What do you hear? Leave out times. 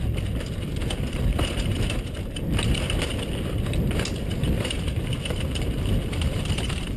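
Downhill mountain bike riding fast down a dirt trail: wind buffeting the microphone, tyres crunching over dirt, and the bike and camera mount rattling and clacking over bumps.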